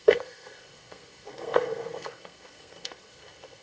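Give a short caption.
Handling noise close to the microphone.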